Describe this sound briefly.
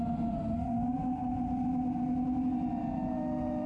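FPV racing quadcopter's brushless motors and propellers whining, heard through its onboard camera, with low wind rumble on the microphone.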